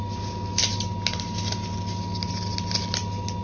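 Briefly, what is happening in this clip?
A chocolate candy's paper wrapper being torn and peeled open by hand: scattered short crinkles and rips.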